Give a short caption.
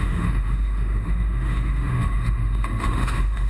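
Mitsubishi Colt rally car's engine running hard at speed, heard from inside the cabin along with road and wind noise. Its pitch repeatedly climbs and drops back as it works through the gears.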